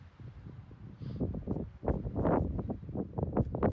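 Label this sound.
wind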